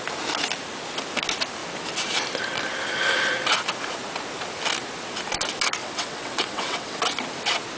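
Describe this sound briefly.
Scissors snipping through a ruled cardstock index card.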